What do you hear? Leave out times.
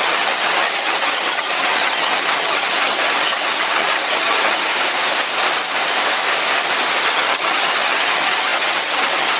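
Heavy hail falling steadily onto the grass, a dense, even hiss of countless small ice impacts that keeps up without a break.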